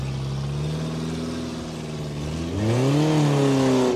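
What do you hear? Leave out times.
Peugeot RD's fuel-injected Paykan four-cylinder engine driving on a gravel track: it runs steadily.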